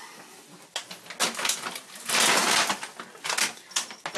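Foil bag of dry cat food crinkling as it is handled, in several separate bursts, the loudest about two and a half seconds in.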